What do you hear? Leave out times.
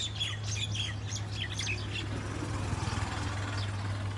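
Common mynas squawking and chirping in quick, harsh, overlapping calls while fighting on the ground.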